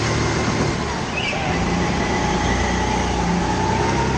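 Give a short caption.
Go-kart engine heard from on board at racing speed.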